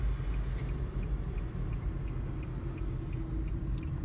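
Steady low rumble of a car's engine and tyres heard inside the cabin while driving. A faint, even ticking runs about two and a half times a second from the turn-signal indicator.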